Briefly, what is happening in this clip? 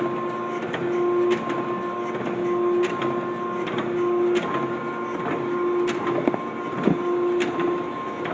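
Okamoto 12x24 surface grinder running, its spindle turning smoothly and sounding good.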